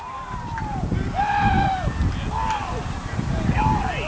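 Distant shouts from lacrosse players on the field: about four drawn-out calls, each rising and then falling in pitch, over a steady low rumble.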